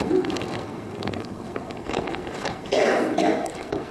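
Soft rustles and small clicks of Bible pages being turned in a quiet church room, with a single cough about three seconds in.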